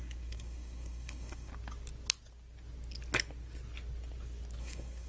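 Small clicks and crackles from handling an opened Yan Yan snack cup, with its plastic tray and peeled foil lid, including two sharper clicks about a second apart midway, over a low steady hum.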